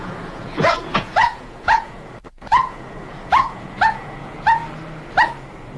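Dog barking: a run of about nine short, sharp barks, starting about half a second in and stopping near the end.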